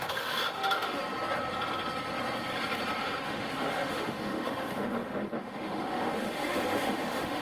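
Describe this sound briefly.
Direct Rail Services Class 68 diesel-electric locomotive, with its Caterpillar V16 diesel, running past as it hauls empty intermodal container flat wagons, the engine note over the rumble and clatter of the wagons.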